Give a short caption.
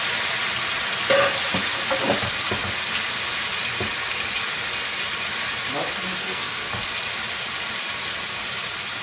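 Marinated chicken pieces sizzling in hot oil in a frying pan, loudest as they go in and slowly dying down.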